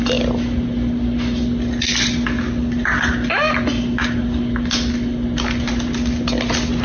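A spoon scooping and packing brown sugar into a measuring cup: scattered light scrapes, taps and clicks of the spoon against the cup, over a steady low hum.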